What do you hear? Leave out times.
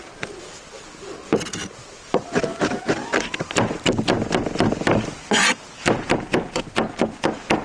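Knife chopping black olives on a wooden cutting board.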